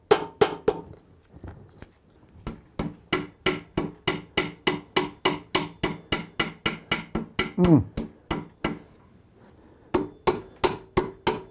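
Small hand hammer striking a small aluminium armour fitting to bend it out, first against a steel anvil and then over a steel rod. It goes in quick, even blows about three to four a second, with a pause of about a second about nine and a half seconds in. The metal rings faintly between blows.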